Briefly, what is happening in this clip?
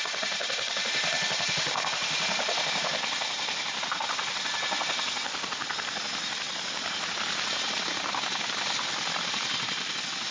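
Boeing CH-47 Chinook tandem-rotor helicopter hovering with a sling-loaded Humvee: a rapid, steady blade chop that grows gradually fainter.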